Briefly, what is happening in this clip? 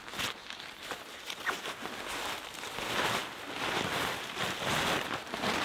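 Nylon fabric of a camping tarp and its stuff sack rustling and swishing as the tarp is pulled from a backpack and shaken out.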